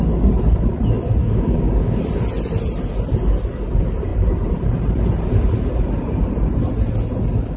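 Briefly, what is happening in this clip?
Steady low rumble of a car driving at speed, road and wind noise heard from inside the cabin.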